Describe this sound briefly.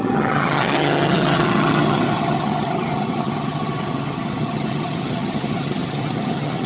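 A motor vehicle passing by on a road.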